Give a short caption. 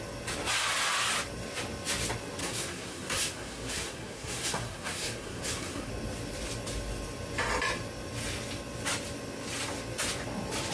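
Sporadic light knocks and clicks of kitchen handling around a stovetop pot.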